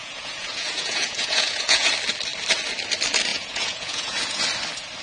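Thin broth bubbling and crackling at a simmer in a nonstick wok, busiest in the middle.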